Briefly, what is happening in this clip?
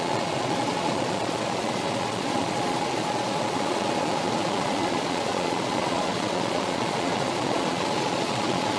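Robotic paint booth: a steady hiss of spraying air and booth airflow as automated spray guns coat a truck cab, with a faint steady whine running under it.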